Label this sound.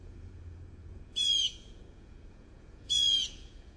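songbird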